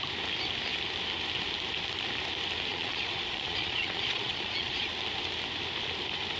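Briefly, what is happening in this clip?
Steady rain falling on the river and banks, an even hiss with many small drop ticks.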